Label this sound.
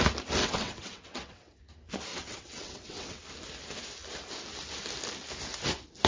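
bubble wrap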